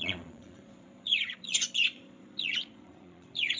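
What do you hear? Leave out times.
Budgerigars chirping and chattering in quick clusters of short, high chirps with brief pauses between them.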